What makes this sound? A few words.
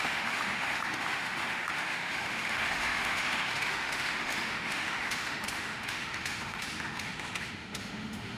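applause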